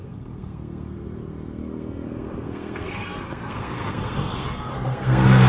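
Motor vehicle engine running on the move along a road, with tyre and road noise growing slowly louder. About four and a half seconds in, a much louder engine and road noise swell up suddenly, as of a vehicle passing close by.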